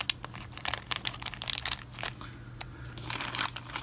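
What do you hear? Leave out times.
Small clear plastic zip-lock bags of model kit parts crinkling as they are picked up and handled, with irregular crackles throughout.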